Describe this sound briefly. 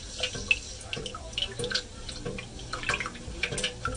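Melted soy wax being stirred in a metal pouring pitcher to mix in fragrance oil. Faint, irregular clicks and scrapes of the stirring utensil against the pitcher, with a light slosh of the liquid wax.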